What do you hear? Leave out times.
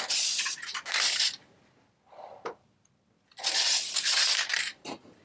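Aerosol spray can of black paint hissing as it coats a cast iron lathe seat.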